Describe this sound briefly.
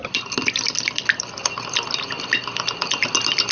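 A metal spoon stirring a thin alcohol and aloe vera gel mixture in a glass measuring cup.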